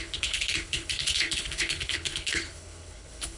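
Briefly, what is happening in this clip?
Continuous fast typing on a Hiney TKL One mechanical keyboard with an aluminium plate, lubed Cherry MX Black linear switches and GMK keycaps: a dense run of keystrokes.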